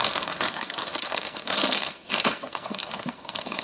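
Clear plastic dust-extractor bag crinkling as it is handled and pushed into the extractor's container, with a sharp crackle about halfway through.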